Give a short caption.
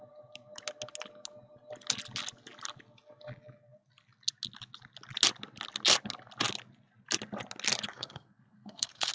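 Panini Prizm trading card packs being ripped open and the cards handled: foil wrappers crinkling and cards snapping and sliding against each other.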